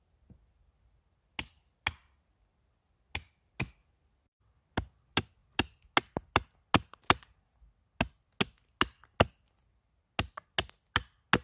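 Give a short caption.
Hatchet chopping a wooden stick.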